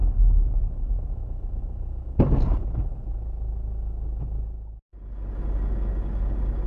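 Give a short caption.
Steady low rumble of a car's engine and road noise, heard from inside the cabin.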